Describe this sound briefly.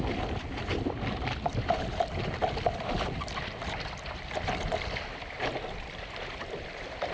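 Sunfish sailboat under sail: wind rushing over the microphone and water washing along the small hull.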